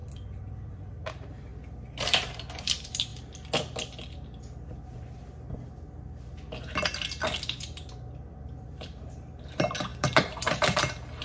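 Measuring spoons, cups and dishes clinking against each other in four short clusters of clatter, the loudest near the end, over a low steady hum.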